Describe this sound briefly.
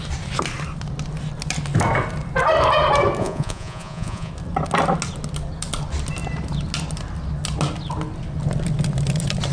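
Chef's knife slicing tomatoes and lemon on a wooden cutting board, sharp taps of the blade on the board at irregular intervals.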